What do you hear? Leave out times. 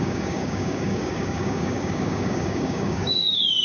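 Diesel locomotive engine running at a station, its rumble growing slowly louder.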